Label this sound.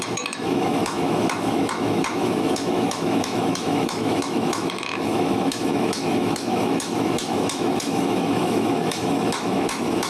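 hammer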